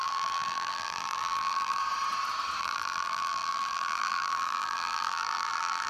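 Märklin HO model class 218 diesel locomotive and freight train running along metal track, giving a steady high whine over a continuous rolling hiss of wheels on rails.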